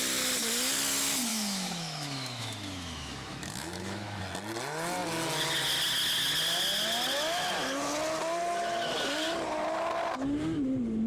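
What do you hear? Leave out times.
Turbocharged Honda S2000 engine under hard acceleration on a launch, with tyres squealing as they spin and struggle for grip. The engine note climbs and falls back again and again as the car works up through the gears.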